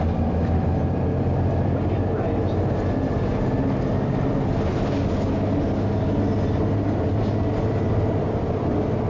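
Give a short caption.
Volvo B7TL double-decker bus accelerating, heard from the upper deck: a steady low diesel drone, with a whine that climbs slowly in pitch as speed builds.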